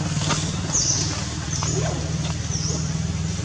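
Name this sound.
engine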